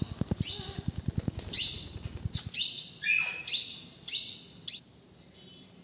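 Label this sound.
parakeet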